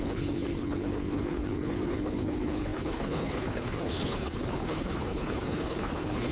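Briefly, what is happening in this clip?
Bajaj Pulsar 125's single-cylinder engine running under way, its pitch climbing slowly as it pulls through the gears and dropping back at each change, over a steady rush of wind and road noise.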